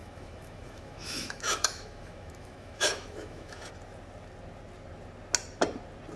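Fingers pressing and rubbing a cod fillet into a dry breadcrumb-and-herb coating on a ceramic plate: faint rustling scrapes, a few short ones standing out, and two sharp ticks near the end.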